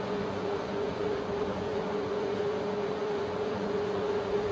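Alluvial sand pouring steadily down through a barge's hold as it is unloaded, a continuous rushing hiss, with a steady mechanical hum beneath it.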